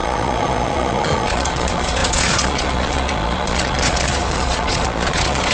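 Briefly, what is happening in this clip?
Plastic noodle packet crinkling and rustling as it is opened and a bundle of dried buckwheat noodles is pulled out.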